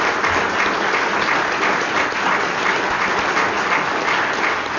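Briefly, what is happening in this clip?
A roomful of people applauding steadily, many hands clapping at once.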